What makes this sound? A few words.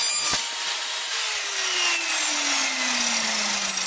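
mitre saw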